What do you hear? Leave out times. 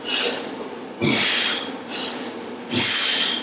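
A man's hard, rhythmic breathing during kettlebell swings.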